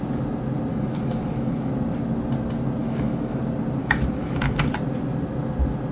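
Computer mouse and keyboard clicks: a dozen or so short, sharp clicks at irregular intervals, the loudest a little past four seconds in, over a steady low hum.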